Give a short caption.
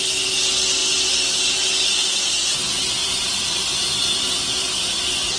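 Sawmill machinery running steadily: motors hum under a loud hiss of a band saw mill cutting through a log. The sound shifts abruptly several times.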